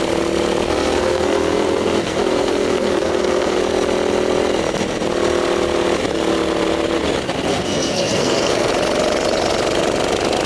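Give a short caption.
Go-kart engine running hard under the driver, its pitch rising and falling several times as the throttle is opened and eased off.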